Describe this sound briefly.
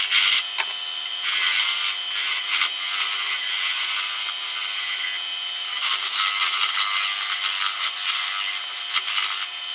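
A turning tool cutting into a spinning silver maple blank on a wood lathe.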